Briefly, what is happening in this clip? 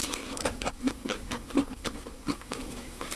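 Close-miked eating of chocolate-coated ice cream.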